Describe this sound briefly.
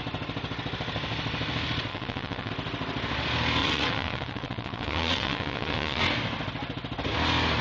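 ATV engine running at low revs with a steady pulsing beat.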